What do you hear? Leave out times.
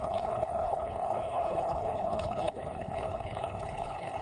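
Riding noise from a mountain bike rolling along an asphalt street.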